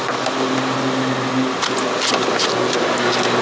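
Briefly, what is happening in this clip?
Scattered knocks and scrapes as the engine air filter and its plastic housing on a Kenworth T680 are handled.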